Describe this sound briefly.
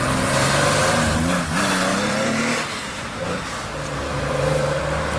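Ferrari F12tdf's V12 engine idling steadily just after being started.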